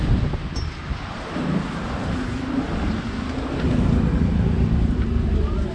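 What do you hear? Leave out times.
Street traffic noise with wind buffeting the microphone as the camera is carried along the pavement, and indistinct voices in the background.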